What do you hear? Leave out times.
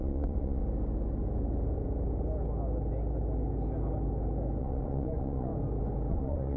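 A small engine on the bowfishing boat running steadily at an unchanging speed, with a few sharp clicks now and then.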